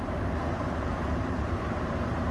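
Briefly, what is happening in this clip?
Rubber-tyred Montreal Metro train running steadily through the tunnel between stations, heard from inside the rear car as a loud, even rumble and hum.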